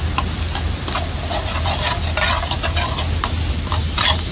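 Metal ladle scraping and clinking in a wok as chopped garlic is stirred in melted butter, over a light sizzle.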